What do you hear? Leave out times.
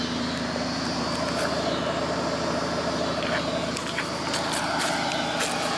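A steady mechanical hum.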